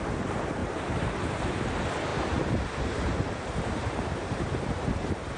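Ocean surf breaking just offshore and washing in around beach rocks, a steady wash of water noise. Wind buffets the microphone, giving a low, uneven rumble.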